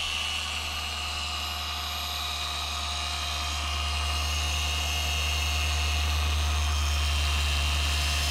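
Dual-action orbital polisher running steadily, buffing a plastic headlight lens with a polishing pad and compound. Its motor holds a steady pitch, growing louder in the middle and easing off near the end.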